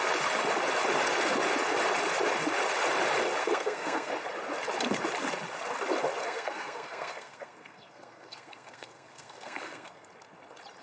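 Horses wading through shallow river water, a steady splashing with a few sharper hoof splashes around the middle. The splashing dies away about two-thirds of the way in, leaving only faint scattered sounds.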